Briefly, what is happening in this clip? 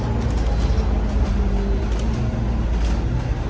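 Cummins diesel engine of an Alexander Dennis Enviro 500 MMC double-decker bus, heard from inside the cabin, pulling the bus along.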